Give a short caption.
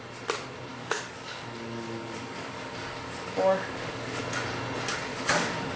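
Sharp, isolated clicks of keys and relays on a No. 1 Crossbar telephone switch's marker as digits are keyed in on its test frame, over a steady electrical hum from the equipment.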